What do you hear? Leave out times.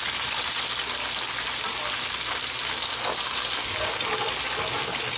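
Battered pork back ribs deep-frying in a pan of hot oil: a steady, dense crackling sizzle. A few light clicks come as wooden chopsticks turn the pieces.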